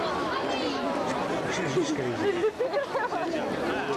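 Crowd chatter: several people talking at once close by, with one nearer voice standing out around the middle.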